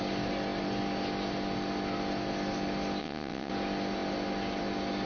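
Steady mechanical hum of a running motor: a few fixed tones over a low rumble, unchanging in level.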